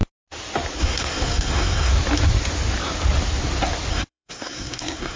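Bicycle riding on a dirt trail: a loud wind rumble on the microphone that cuts off suddenly, then quieter rolling noise with scattered light ticks and clicks.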